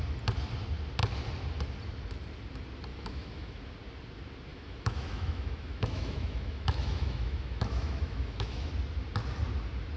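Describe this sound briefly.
Basketball being dribbled on a hardwood court in a large empty arena: a long string of sharp bounces at an uneven pace, with a few short pauses, over a low steady rumble of the hall.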